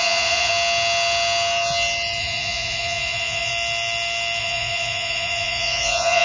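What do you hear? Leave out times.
Vevor 1/10 HP 115 V water transfer pump running with a steady electric whine under load, with water from the hose spraying onto grass.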